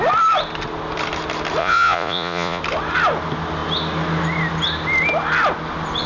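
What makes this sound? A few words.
bird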